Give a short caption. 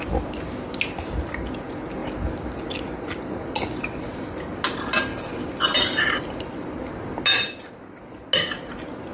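Close-miked eating sounds: chewing, with sharp clicks of a metal spoon against a ceramic plate scattered throughout.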